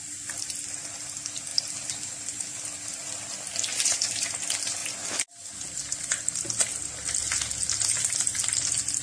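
Breaded chicken and potato cutlets sizzling and crackling in hot oil in a frying pan while they are turned over, with dense fine pops that grow busier about three and a half seconds in. The sound cuts out for an instant just past halfway.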